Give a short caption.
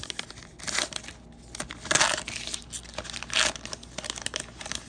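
The wrapper of a 2018 Topps Archives baseball card pack being torn open and crinkled by hand, in irregular rustles and crackles.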